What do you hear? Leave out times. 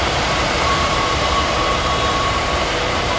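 MTO Sport gyrocopter's engine and pusher propeller running steadily under a constant rush of wind during takeoff and climb-out.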